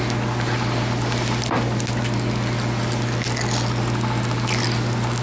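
Pop Rocks popping candy crackling: sparse small pops and clicks at irregular intervals, the sharpest about one and a half seconds in, over a faint steady hum.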